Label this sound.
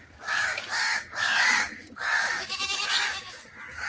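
animal calls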